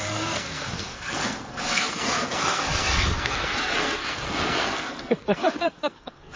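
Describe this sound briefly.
Traxxas Maxx Slash RC truck's brushless electric motor whining up and down with the throttle as it spins donuts, over a steady hiss of dirt and gravel spraying from the tyres. The level dips briefly a few times where the throttle is let off.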